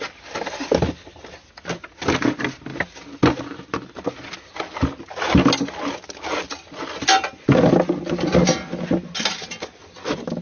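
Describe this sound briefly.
Hand digging in rock and soil.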